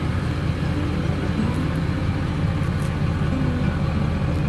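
Pickup truck engine running at low speed as the truck pulls slowly away towing a boat trailer: a steady, low engine note with fast even pulsing.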